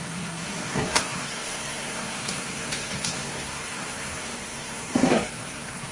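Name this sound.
boiling water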